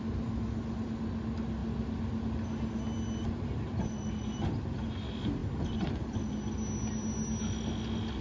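Garbage truck engine sped up to a steady high idle while the McNeilus rear loader's hydraulic packer runs; the engine comes up about a third of half a second in and holds, with a few short knocks and squeals midway.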